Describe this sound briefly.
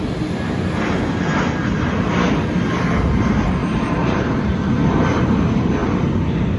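Airbus A319-132's twin IAE V2500 turbofan engines rumbling overhead at climb power shortly after takeoff, growing louder as the airliner passes.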